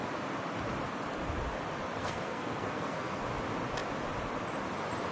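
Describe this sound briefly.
Steady rush of river water around a kayak with wind buffeting the microphone, and a couple of faint clicks.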